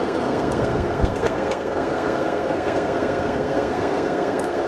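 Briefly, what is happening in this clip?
Steady whirring hum of a fibre laser back-glass separating machine's cooling fan.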